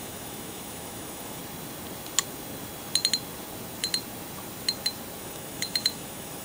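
Daiwa Silver 1300C fixed-spool spinning reel clicking as it is worked by hand: about a dozen light metallic clicks in small groups of one to three, starting about two seconds in, over near silence.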